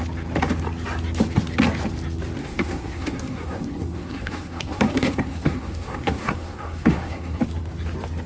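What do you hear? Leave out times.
Dogs panting and whining as they move around, with scattered sharp knocks and scrapes as a dog climbs on and tips over an upturned plastic bucket.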